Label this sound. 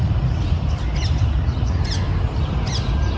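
bird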